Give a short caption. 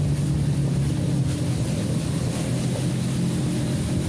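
Evinrude 150 HP two-stroke outboard running steadily at planing speed, with the hull's wash and wind buffeting the microphone.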